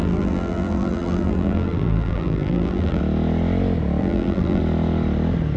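Honda CRF dirt bike's single-cylinder four-stroke engine running at low speed, its pitch rising and falling gently with small throttle changes.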